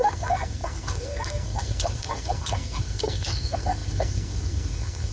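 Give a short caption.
Ground game birds (spurfowl and francolins) pecking seed out of a plastic bottle feeder: a light, irregular tapping patter.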